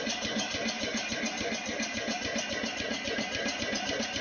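Small vertical single-cylinder steam engine running on steam with a quick, even beat, and steam hissing steadily from its leaking seals.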